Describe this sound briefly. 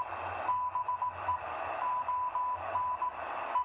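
Morse code from a shortwave receiver: a steady tone of about 1 kHz keyed on and off in dots and dashes at about 18 words per minute, over band noise with crackles of static. It is the computer-sent W1AW code transmission on the 80-meter band, played through the Degen DE1103's speaker, very stable in tone and timing.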